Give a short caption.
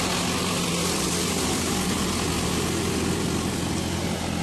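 Tractor diesel engine running steadily under load while pulling a rotavator through wet paddy mud, with the blades churning mud and water.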